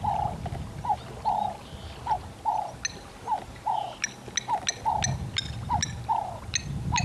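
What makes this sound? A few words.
animal calls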